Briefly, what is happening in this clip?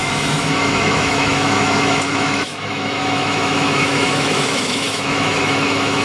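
Wood lathe running while a cutting tool shaves a spinning wooden chair-leg blank, a steady scraping over the motor's hum.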